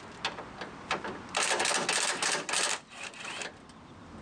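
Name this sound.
cordless drill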